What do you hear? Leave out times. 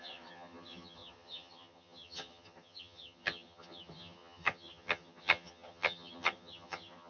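A knife dicing pineapple on a wooden cutting board.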